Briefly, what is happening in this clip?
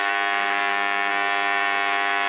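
AC TIG welding arc on aluminum, a steady electrical buzz with a stack of even overtones, held at a constant pedal while filler rod is dabbed into the puddle.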